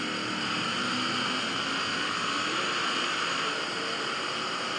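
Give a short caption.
Stadium Super Truck race engines at racing speed, their pitch rising and falling with throttle and gear changes.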